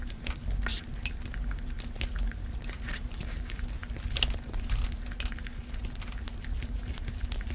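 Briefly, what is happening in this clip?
Chopsticks clicking and scraping against a glass bowl as spicy cold noodles are stirred into their sauce, with chewing in between.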